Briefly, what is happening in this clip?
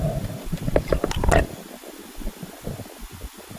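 Underwater sound picked up through an action camera's housing.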